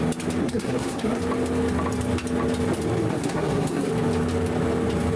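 Nissan SR20DET four-cylinder engine in an AE86 Trueno running at a steady speed, heard from inside the cabin. Its pitch holds steady throughout, under a constant clatter of frequent clicks and rattles.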